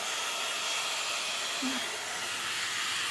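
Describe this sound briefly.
3-in-1 hot air brush running, its fan blowing a steady rush of air with a faint motor whine beneath.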